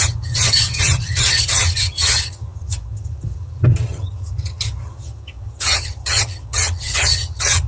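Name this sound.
spray can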